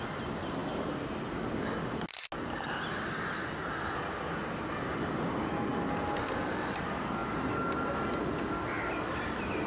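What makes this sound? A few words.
jet airliner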